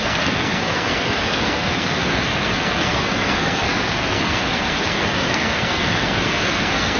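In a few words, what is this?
rain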